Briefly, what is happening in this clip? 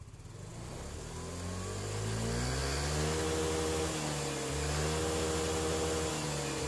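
Yamaha 125 cc fuel-injected scooter engine revved up hard.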